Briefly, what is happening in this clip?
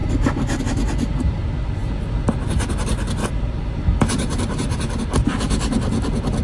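A coin scraping the coating off a lottery scratch-off ticket in rapid back-and-forth strokes.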